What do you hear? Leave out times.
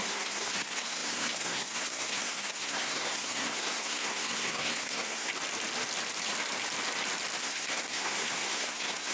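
Steady rain falling: a dense, even hiss with many individual drops ticking close by.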